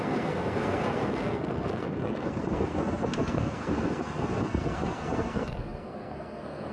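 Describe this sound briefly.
Ford Bronco driving fast over a dry lakebed, heard as heavy wind buffeting on the microphone over tyre and engine noise, changing abruptly at each cut.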